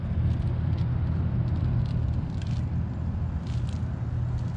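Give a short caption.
Small boat's outboard motor idling as a steady low hum, with a few light clicks and rattles as a cast net is gathered and handled.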